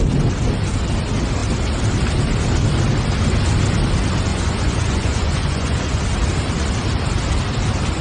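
Steady hiss with a low rumble underneath, a constant noise bed with no distinct events.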